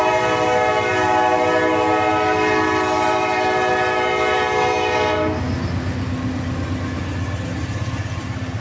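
Diesel freight locomotive's air horn sounding one long chord of several notes, cut off suddenly about five seconds in. After it, the low rumble of the locomotives' diesel engines and wheels on the rails as they pass close by.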